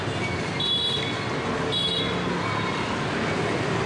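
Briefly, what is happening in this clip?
Busy street traffic running steadily, with several short horn toots.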